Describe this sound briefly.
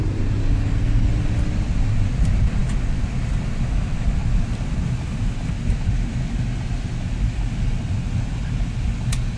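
Inside the cabin of a moving Ford Focus ST.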